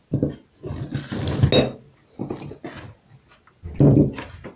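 Kitchen dishes being handled on a table: a spoon clinking against a jar and bowls knocking and being shifted, in short irregular clatters, with one sharp ringing clink about one and a half seconds in.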